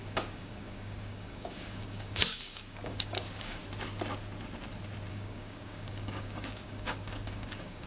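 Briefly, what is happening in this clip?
Paper and marker-pen handling on a tabletop: small scattered clicks and a marker writing on paper.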